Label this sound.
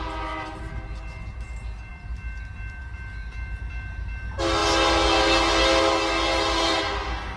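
train horn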